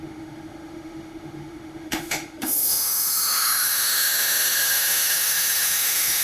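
Compressed air hissing out of a CNC router spindle's pneumatic tool release during a tool drop-off cycle, run although no tool is loaded. A few short clicks come about one and a half seconds in, then a loud, steady hiss starts just under two and a half seconds in.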